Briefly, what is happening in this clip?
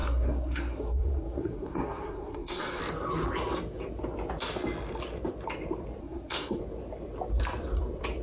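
Mouth-close eating sounds: soft wet chewing and lip smacks, mixed with scattered little clicks and crackles as boiled shellfish shells are peeled by hand.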